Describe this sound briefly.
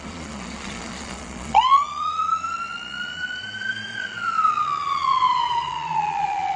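Ambulance engine growing louder as it pulls through the intersection.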